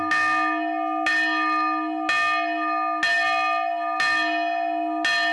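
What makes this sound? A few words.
church bell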